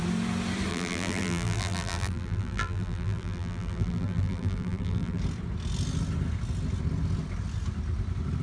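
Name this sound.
vehicle engine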